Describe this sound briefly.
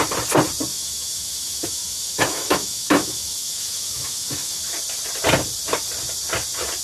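Plastic cassette tape cases being set down on and knocked against wooden shelves.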